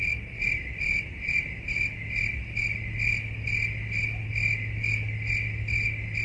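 Cricket chirping in a steady, even rhythm, about two chirps a second, over a faint low hum; it cuts off suddenly near the end.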